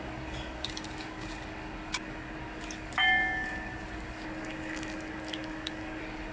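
Kitchen handling around a cast-iron pot: a small thump as the pot is set down, then a sharp ringing clink about three seconds in. After that comes a faint sound of brown sauce being poured over sliced leeks in the pot.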